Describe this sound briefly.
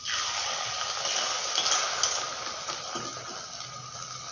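Batter-coated achappam (rose cookie) mould lowered into hot coconut oil in a wok.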